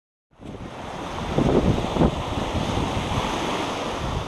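Small surf waves washing up a sandy beach, with wind buffeting the microphone; it starts suddenly under half a second in after silence and swells around one and a half seconds in.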